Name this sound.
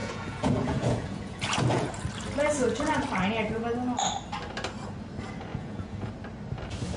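pouring water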